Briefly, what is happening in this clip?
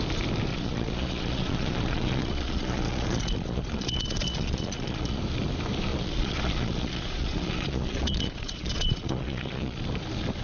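Wind rushing over the microphone of a mountain bike riding a rough dirt track, with tyre noise and the rattle of the bike over bumps throughout. A few short high ringing notes come through now and then.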